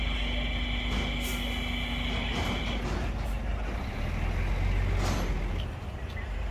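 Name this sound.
truck engine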